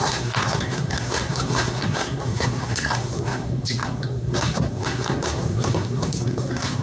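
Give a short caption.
Close-up chewing of puffed rice mixed with coconut and sugar: a dense, irregular run of small crunches, with a steady low hum underneath.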